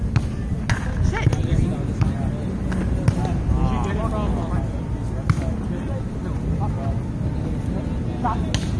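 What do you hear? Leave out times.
Volleyball being struck by players' hands and forearms during a rally: a series of about six sharp slaps at uneven intervals.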